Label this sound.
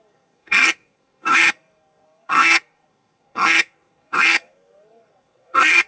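duck call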